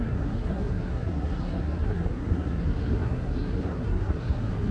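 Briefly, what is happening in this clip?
Steady low outdoor rumble of city ambience.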